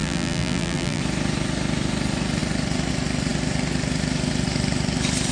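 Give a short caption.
Small engine of a pressure washer running steadily with a fast even beat, with the hiss of its water jet spraying against a diesel engine block.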